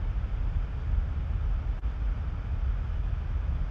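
Steady low rumble with a faint even hiss and no events: background noise picked up by a video-call microphone in a pause between voices.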